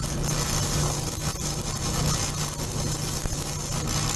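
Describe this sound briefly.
Stick welding arc crackling and sizzling steadily as a weld bead is run on steel.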